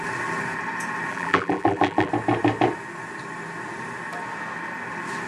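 A large spoon knocking quickly against a roasting dish, about eight sharp taps in just over a second, over a steady kitchen hum. The sound cuts off abruptly near the end.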